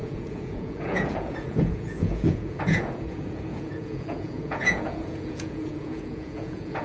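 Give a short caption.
Passenger train running, heard from an open coach doorway: a steady low rumble with a string of sharp knocks and rattles from the wheels and coach.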